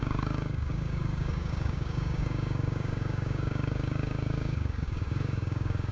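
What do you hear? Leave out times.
Kawasaki Estrella BJ250A's four-stroke single-cylinder engine running steadily as the motorcycle rides off, with a few brief dips in the exhaust note along the way.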